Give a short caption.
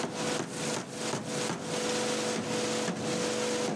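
An engine running steadily, its tone shifting in pitch and level several times.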